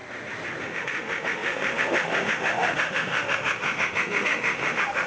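H0 model steam locomotive passing with a train of freight wagons, making a steady rhythmic beat about four to five times a second.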